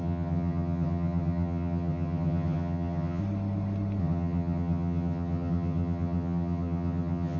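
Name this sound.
hum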